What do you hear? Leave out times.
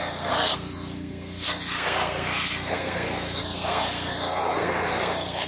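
Pressure-washer jet spraying water across solar panels: a steady hiss that swells and fades as the wand sweeps, over the constant hum of the machine.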